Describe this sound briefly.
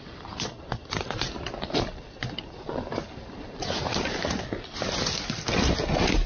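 Leaves and twigs rustling and snapping as hikers push through dense undergrowth.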